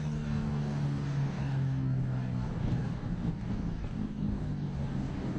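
Lamborghini Huracán's V10 engine running at low revs as the car rolls slowly through a tight turn, a loud, steady low engine note.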